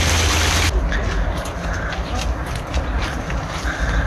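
Water running and splashing from a small garden waterfall into a pond, cutting off abruptly about a second in. After the cut it is much quieter: faint footsteps on a dirt path and a few faint bird calls.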